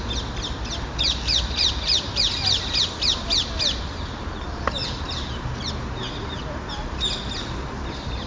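Bird calls: a rapid series of high, sharp, falling notes, about four a second, in two bouts with a short gap between, over a low steady rumble.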